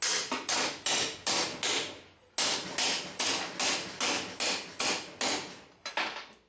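Hammer striking welded eighth-inch steel plate gripped in locking pliers: a run of sharp metallic blows, each ringing briefly, about two to three a second, with a short pause partway and two quick final blows. The plate is being bent over to test how well the welds penetrated.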